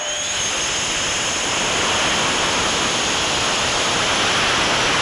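Electric ducted fans of a model VTOL jet running at high power, picked up by a camera on board as a steady rushing noise that grows louder over the first second or two, then holds.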